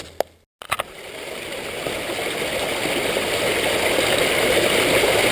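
Small woodland stream of spring meltwater running over stones, a steady rushing that fades in and grows louder after a brief cut to silence about half a second in. Before the cut, a couple of sharp clicks.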